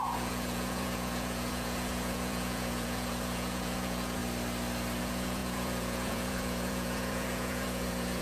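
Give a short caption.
A steady low mechanical hum made of several level tones.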